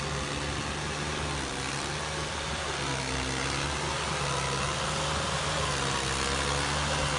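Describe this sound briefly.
Sonalika GT22 mini tractor's diesel engine running steadily under load as its rotavator puddles a flooded paddy field, with a rushing churn of mud and water.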